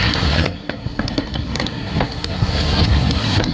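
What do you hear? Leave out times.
Aerial fireworks shells going off one after another in a continuous display: a dense run of sharp bangs and crackling over a low rumble.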